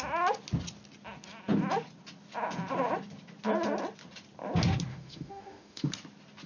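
Infant's soft whimpers and short fussy whines: a wavering cry trails off in the first half-second, followed by scattered brief whimpers.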